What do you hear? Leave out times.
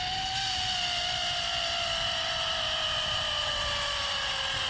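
Zipline trolley's pulley wheels running along the steel cable.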